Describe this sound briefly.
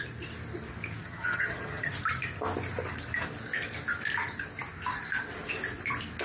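Sewage water running and splashing in a manhole, broken by irregular wet slaps and knocks as lumps of sludge are scooped out by hand.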